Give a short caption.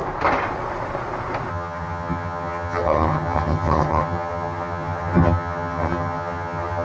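Kitchen handling noises as minced garlic is spooned from a jar into a frying pan of vegetables.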